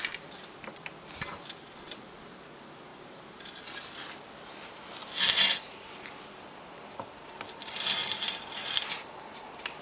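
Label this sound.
metal scraping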